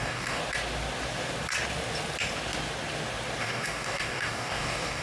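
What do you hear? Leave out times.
Light, irregular clicks and taps of a screwdriver and a small screw on a fishing reel's body as the screws are fitted and driven back in, about ten in all.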